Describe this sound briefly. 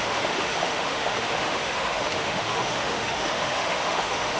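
Shallow rocky stream babbling steadily over stones, with a few sharp knocks and a faint steady high whine on top.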